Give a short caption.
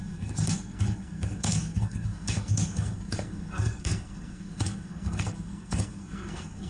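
Typing on a laptop keyboard.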